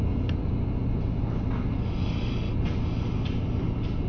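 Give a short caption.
Steady low engine rumble, with a few faint knocks.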